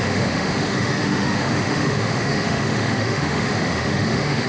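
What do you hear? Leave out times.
Steady in-cabin car noise while driving on a snow-covered road: a low engine hum with tyre noise, unchanging throughout.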